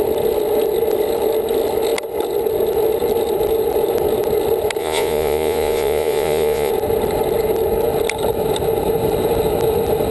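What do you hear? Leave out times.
Steady rushing wind and road noise on a handlebar-mounted camera as a road bike rolls along, broken by a handful of short sharp clicks and knocks from the bike and mount over the road surface.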